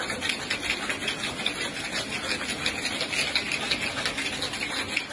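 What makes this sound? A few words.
cocktail shaker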